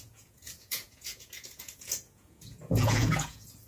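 A few light knife clicks on chicken feet being trimmed, then water splashing in a pot about three seconds in as the pieces go into the water.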